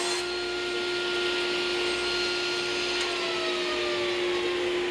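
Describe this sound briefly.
Table saw crosscutting cherry drawer fronts, running with a dust collector's steady hum.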